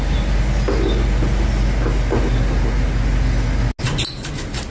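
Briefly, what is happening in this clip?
A few short, sharp lovebird chirps over a steady low rumble, which is the loudest sound.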